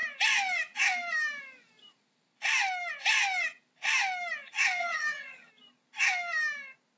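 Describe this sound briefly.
Jackal calling: a run of short, high yelping wails, each sliding steeply down in pitch, coming in bursts of three to five with short pauses between bursts.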